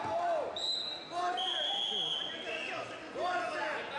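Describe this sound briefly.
Several men shouting throughout, in a large hall during a wrestling bout.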